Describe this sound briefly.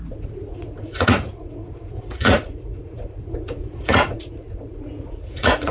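Small woodworking chisel paring the shoulder of a tenon at the gauge line, taking little bites.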